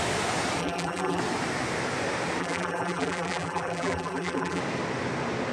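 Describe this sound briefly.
Rubber-tyred Montreal metro train pulling out of the station and running off into the tunnel.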